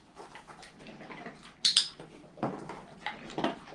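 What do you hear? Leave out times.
A dog moving about on a mat and wooden floor and nosing at a food plate, with irregular sharp clicks and light clatters throughout.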